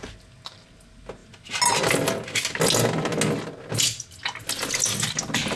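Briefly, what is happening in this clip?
Plastic tofu package handled and peeled open over a kitchen sink: scattered crinkles, crackles and clicks of the plastic.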